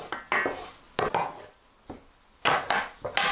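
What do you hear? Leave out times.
Scattered knocks and rubbing as thin hand-rolled phyllo pastry is unwound from a long wooden rolling pin and smoothed into a round metal baking tray.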